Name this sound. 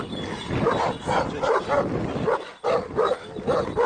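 dog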